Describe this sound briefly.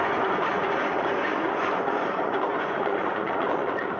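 Ship's anchor chain running out over the windlass.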